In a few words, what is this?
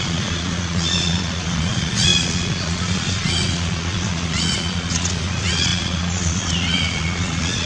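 animal calls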